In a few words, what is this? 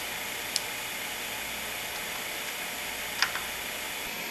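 room tone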